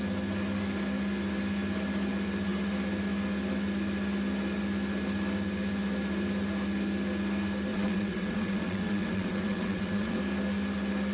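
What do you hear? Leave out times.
AL960B mill drill running steadily while a 6 mm end mill cuts a keyway into a shaft under coolant: a steady motor hum with a constant higher whine from the cut.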